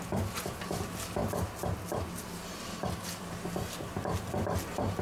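Gloved hands pressing and patting raw minced meat into a loaf inside a clay pot. The sound is a series of soft, irregular squishes and pats, a few a second.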